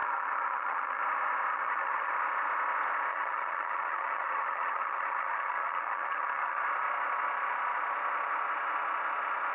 Unnamed Road, Köln, Germany - Hydrophone recording barge boat docking.
Hydrophone recording barge boat docking.
(Recorded with Zoom H5, DolphinEar Pro hydrophone)
Nordrhein-Westfalen, Deutschland, 22 March 2020, 15:45